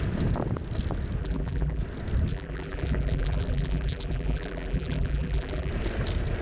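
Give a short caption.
Wind rumbling on the microphone, mixed with road noise from riding along a road.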